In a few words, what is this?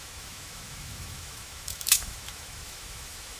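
sticks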